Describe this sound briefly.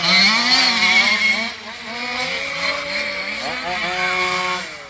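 Several radio-controlled model cars running laps together, their small motors repeatedly rising and falling in pitch as they accelerate out of corners and back off, over a steady low drone.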